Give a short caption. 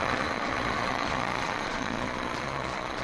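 A vehicle running on the road: steady, loud engine and road noise.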